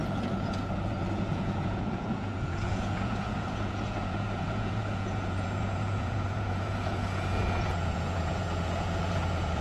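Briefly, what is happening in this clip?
Diesel engine of heavy earthmoving machinery running steadily, with a constant low drone.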